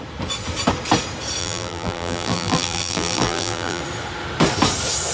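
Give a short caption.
Electric passenger train passing on the Nippo Main Line: a running rumble with wheels clicking over rail joints.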